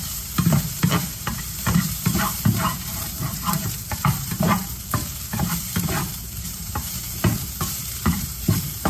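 Diced sausage frying and sizzling in a skillet without added oil, with a spatula scraping and knocking against the pan in irregular strokes, two or three a second, as the pieces are stirred.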